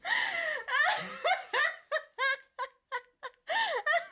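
A woman laughing hard: a run of short, high-pitched laughs with breathy gasps between them.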